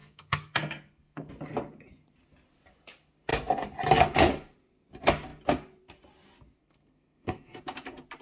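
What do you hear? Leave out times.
Metal small form factor PC case (Fujitsu Esprimo) being handled and closed up: a run of knocks, clicks and scrapes.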